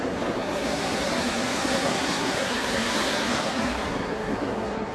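Moscow Metro train moving at an underground station platform: a steady rumble with a rushing hiss that swells about half a second in and fades away near the end.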